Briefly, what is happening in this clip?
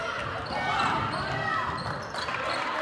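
Basketball game in a gymnasium: a ball bouncing on the court amid crowd voices and chatter echoing in the hall.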